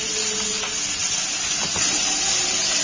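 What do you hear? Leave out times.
Onions frying in mustard oil and ghee in a steel kadai, a steady sizzle as marinated chicken pieces are dropped in. A few light clicks of a spoon against a steel bowl.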